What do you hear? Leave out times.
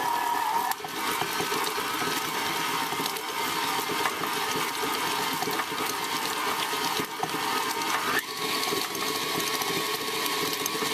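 Electric stand mixer running steadily, its flat beater churning and tearing cooked chicken breasts into shreds against a stainless steel bowl.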